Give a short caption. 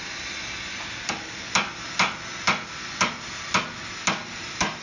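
Hammer tapping a steel punch driven down into the centre of the splayed strands of a steel wire rope in a threaded socket fitting held in a vise.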